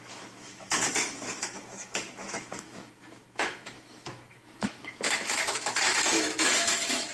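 Metal clicking and rattling as the old oven thermostat and its sensor are unclipped and pulled free from the oven: scattered clicks, one sharp click about four and a half seconds in, then a dense run of clicking and scraping.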